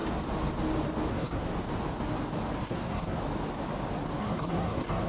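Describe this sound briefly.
Insects stridulating.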